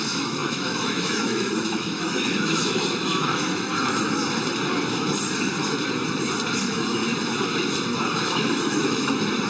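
Steady rushing background noise of a press photo call, with a faint scatter of small clicks through it.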